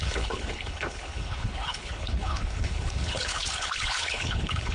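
Wind buffeting the microphone, a gusty low rumble, over gentle lake water lapping on a pebble shore, with faint voices in the background.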